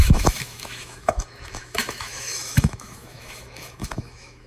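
A plastic-wrapped multipack of Yakult bottles being handled: thumps and plastic crinkling in the first half second, then a few scattered light knocks.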